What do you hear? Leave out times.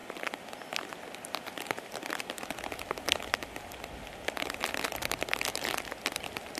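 Rain falling steadily, with many individual drops ticking sharply close by.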